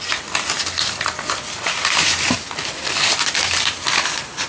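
Banknotes rustling and crinkling in the hands as they are handled and counted: a run of quick, irregular soft rustles.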